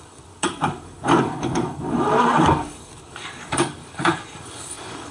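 Steel parts of a homemade vise-mounted tube bender knocking and clinking as they are handled and fitted, with a scraping, rubbing stretch of about a second and a half between the knocks. The loudest knocks come twice near the end.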